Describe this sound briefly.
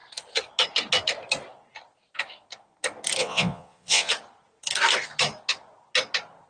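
Hand torque wrench ratcheting in quick runs of clicks with short pauses between, as the module bolts are run down to 25 pounds torque in the DT12 transmission's aluminium housing.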